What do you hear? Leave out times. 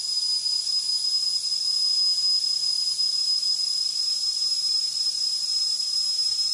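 Stovetop whistling kettle at the boil, with a hiss of steam.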